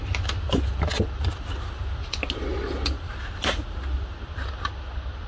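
Light clicks and taps of cardstock and acetate being handled and set on a cutting mat, with one sharper tap a little over three and a half seconds in.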